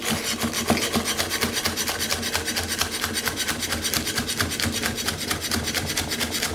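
Chinese cleaver chopping spring onion on a round wooden chopping block: a fast, even run of short knocks, several a second, starting just under half a second in.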